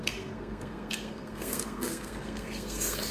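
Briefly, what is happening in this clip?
Close-up eating sounds from a large cooked tiger prawn in thick spicy sauce. Its shell and meat are pulled apart by hand with wet squishing and many sharp clicks and crackles, along with chewing, over a faint steady hum.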